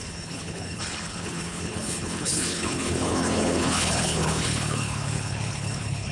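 A motor engine passing by: its drone swells to a peak about three and a half seconds in, then fades as its pitch slides down.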